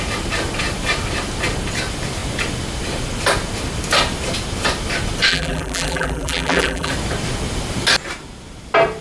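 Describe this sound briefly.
Aluminium extrusions with steel linear rails and bearing blocks being handled and fitted onto a CNC router's gantry side plates: irregular metal knocks, clinks and clicks, some with a short ring.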